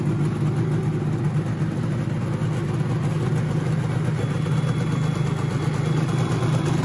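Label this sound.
motorcycle engine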